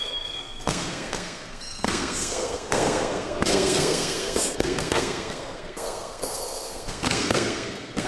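Boxing gloves striking focus mitts during pad work: a string of sharp thuds at uneven spacing.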